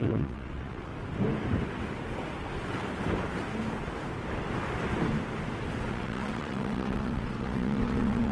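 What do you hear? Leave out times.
Outboard engines of a Contender center-console boat running at speed with a steady drone, while the hull crashes through waves with several loud rushes of spray, over wind buffeting the microphone.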